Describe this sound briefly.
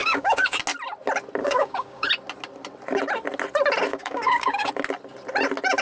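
Kitchen knife cutting a raw sweet potato on a bamboo cutting board: many irregular sharp knocks as the blade goes through and hits the board. Squeaky, voice-like sounds come in between.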